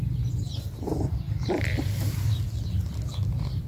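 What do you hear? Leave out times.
Puppies moving about on bare dirt.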